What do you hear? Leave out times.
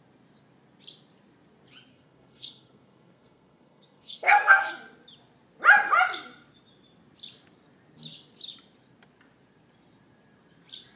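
A dog yapping.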